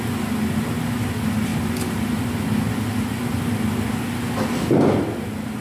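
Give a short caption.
A steady low machine hum.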